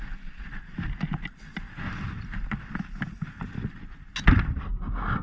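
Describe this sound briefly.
Rustling, scraping and knocking from a body-worn camera as the wearer moves on a bank of dry grass, with low rumble on the microphone.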